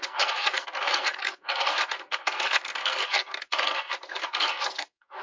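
Small magnetic balls clicking and rattling against each other as they are handled, in four dense runs of rapid clicks that stop abruptly; the last run is fainter.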